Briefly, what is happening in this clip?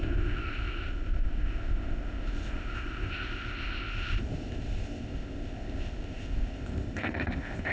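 Wind buffeting a skydiver's helmet-camera microphone during a descent under an open parachute canopy.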